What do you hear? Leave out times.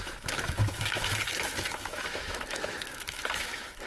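Loose, fractured mine rock being broken down and knocked loose: a scattered series of sharp cracks and knocks, with crumbling rock and debris falling.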